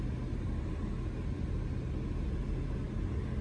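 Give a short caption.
Car driving slowly on a wet road, heard from inside the cabin: a steady low rumble of engine and tyres, with a low engine hum that fades and returns a few times.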